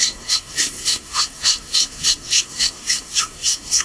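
Fingers screwing the threaded front rim onto a Nikkor 50mm f/1.8 AIs pancake lens, a faint, even rasp of the knurled metal rim with each turning stroke, about three or four a second, stopping near the end. The steady rhythm shows the rim is on the right thread and turning freely.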